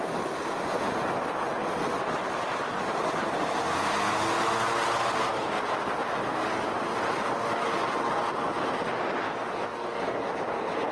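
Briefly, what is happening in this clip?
Christy 7186 FC hovercraft running fast over water: its caged thrust propeller and engine blend with spray and heavy wind buffeting on the microphone.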